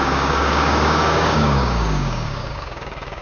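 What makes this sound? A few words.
turbo diesel engine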